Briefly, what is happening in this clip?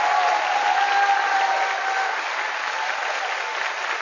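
Audience applauding and cheering after a live percussion-ensemble performance.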